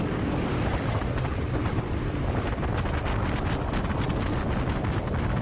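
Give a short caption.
Bass boat running fast across open water: a steady outboard engine drone under heavy wind buffeting on the microphone and the rush of water along the hull.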